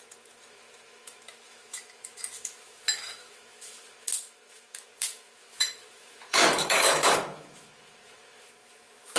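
Aluminium injection-mould pieces clinking and scraping as they are handled by gloved hands: scattered light metal clicks, a louder stretch of clattering about two-thirds of the way through, and one more knock near the end.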